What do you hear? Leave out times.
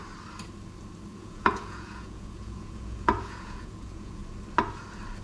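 A chef's knife slicing an avocado.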